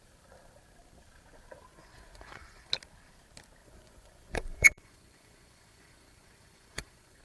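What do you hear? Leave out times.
Swimming pool water heard through a submerged camera.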